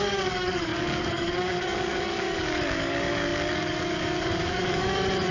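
Four brushless motors and propellers of an ImmersionRC Vortex 250 Pro racing quadcopter whining in flight, recorded onboard, over a steady rush of air. The pitch sinks from about a second in, is lowest around halfway, and rises again near the end as the throttle eases off and picks back up.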